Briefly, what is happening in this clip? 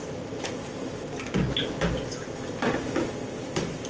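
Metal spoon stirring a cold, watery broth in a plastic bowl.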